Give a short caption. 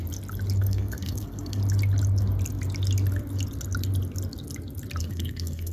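Small decorative cascade fountain.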